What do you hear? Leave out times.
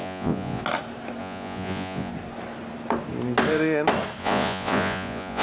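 Hammer blows on a long screwdriver wedged into the groove of a spa receptacle's solid top cap, driving it down to break the threads of the centre shaft that is screwed into the cap. A few light taps come first.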